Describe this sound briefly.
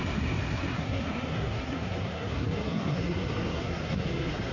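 LMS Stanier Class 5 steam locomotive 45407 pulling a train of coaches away, a steady rushing noise of steam and carriages rolling past.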